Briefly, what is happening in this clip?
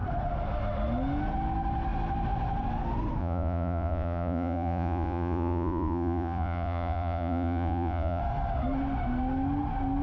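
BMW E30's M50B25 non-VANOS straight-six being driven hard, heard from on board.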